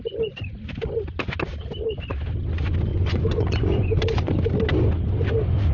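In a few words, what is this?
woodworking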